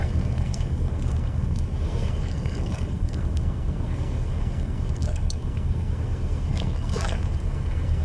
Venables, France - Boat
A big industrial boat is passing by on the Seine river, by night. We don't see anything but we ear it.